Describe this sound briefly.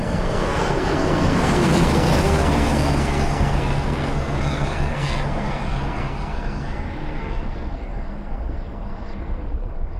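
Propeller-driven light single-engine aircraft flying low past.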